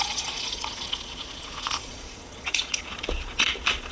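Seltzer poured from a plastic bottle into a glass of chocolate syrup and half-and-half, splashing and fizzing as it foams up. The pour stops about two seconds in, followed by a few sharp clicks and a knock.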